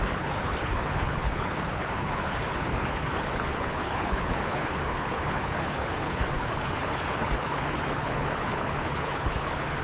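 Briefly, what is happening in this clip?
Wind buffeting the microphone in uneven low gusts over a steady rushing hiss.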